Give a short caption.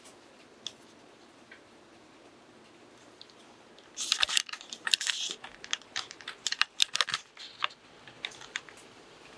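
Camera handling noise.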